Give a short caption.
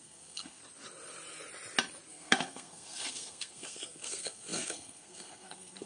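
A person eating with their fingers from a plate.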